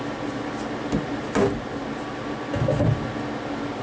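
A steady machine hum with a few clunks and knocks of metal parts being handled during a part change at a paused CNC mill, the two loudest about a second and a half apart.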